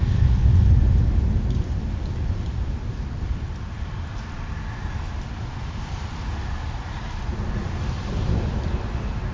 Calle Eduardo Cano, Sevilla, Spain - Rain & Rolling Thunder in Seville
A recording showing that it does actually rain in Seville. The last few the nights have featured thunder & lightning storms, quite tropical as the temperatures rise. Recorded on a balcony sheltered from the rain.
Recorder - Zoom H4N. Microphones - pair of Uši Pro by LOM, technique used; Spaced AB
26 April 2018, ~00:00